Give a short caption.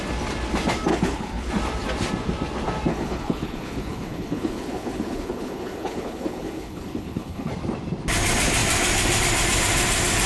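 A train running, with the rattle and clicks of wheels over the rails heard from inside a passenger coach.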